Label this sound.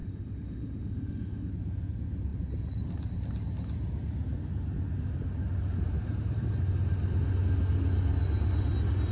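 train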